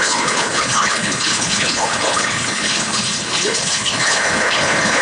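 Water running steadily from a kitchen tap, an even hiss.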